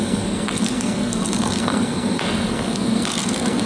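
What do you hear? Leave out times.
TIG welding arc on brass plate.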